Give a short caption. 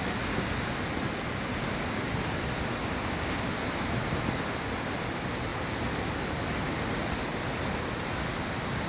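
Swollen river in flood rushing past.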